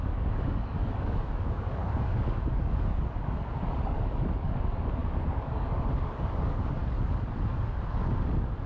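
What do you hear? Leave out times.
Wind rushing over the microphone of a moving motorcycle, a loud, steady low rumble with engine and road noise underneath.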